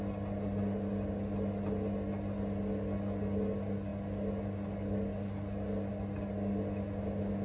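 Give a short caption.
Hotpoint WM63P front-loading washing machine running, its motor turning the drum with a steady hum.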